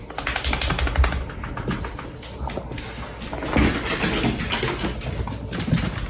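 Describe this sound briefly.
Small dog rubbing and rolling on a carpet to dry itself after a bath.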